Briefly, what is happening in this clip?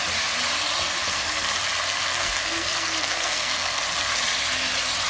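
Chicken leg pieces sizzling steadily as they fry in oil and masala in a pot, stirred and scraped with a wooden spatula.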